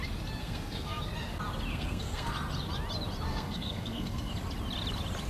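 Many small birds chirping and singing in quick, overlapping notes over a steady low rumble.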